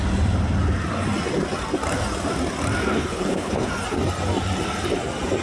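Harley-Davidson Road Glide police motorcycle's V-twin engine running at low revs as the bike is ridden slowly through tight cone turns.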